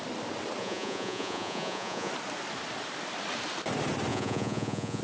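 Sea waves breaking on a shore: a steady rushing surf. About three seconds in, it cuts abruptly to a louder, rougher rushing noise.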